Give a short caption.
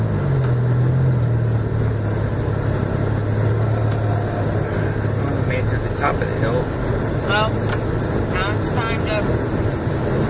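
Car engine and tyre noise heard from inside the cabin while driving on a snow-covered road: a steady low engine drone whose pitch dips briefly and recovers several times.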